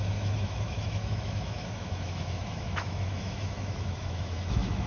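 Nissan Titan pickup's engine idling steadily, a low even hum.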